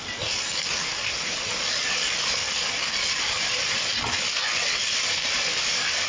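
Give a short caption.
Spice paste and chicken pieces sizzling in oil in a pot while being stirred with a spatula. There is scraping throughout and a few sharp knocks of the spatula against the pot.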